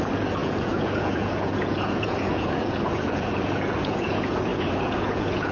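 Aquarium water circulating steadily: a constant trickling, bubbling wash with scattered faint ticks and a low steady hum underneath.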